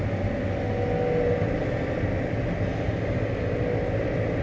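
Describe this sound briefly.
Steady drone of a Steyr 4130 Profi CVT tractor's engine and drivetrain, heard from inside the cab as it drives across the field towing a spreader.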